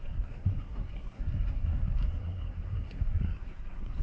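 A vehicle engine running steadily, a low, even drone.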